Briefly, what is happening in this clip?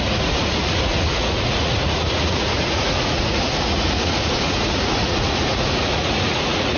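Large cascading waterfall: a steady rush of water pouring over rock into a shallow, rocky pool.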